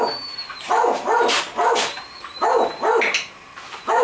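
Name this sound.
dog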